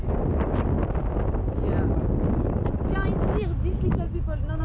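Wind rushing over the microphone on a moving motor scooter, a dense low rumble throughout, with voices talking over it from about three seconds in.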